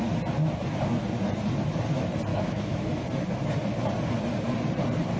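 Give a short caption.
Running noise heard from inside a moving passenger train carriage: a steady low rumble of wheels on rail with scattered clicks.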